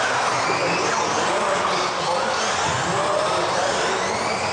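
Several electric 1:10 RC off-road race cars running together, their motors giving overlapping high whines that rise and fall in pitch as they accelerate and brake, echoing in the hall.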